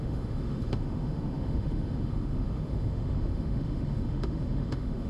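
Car driving along a dirt road, heard from inside the cabin: a steady low rumble of engine and tyres, with a few light clicks about half a second in and again near the end.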